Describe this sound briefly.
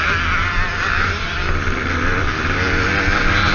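KTM 200 EXC two-stroke single-cylinder dirt bike engine revving hard and backing off over and over as it is ridden round a motocross track.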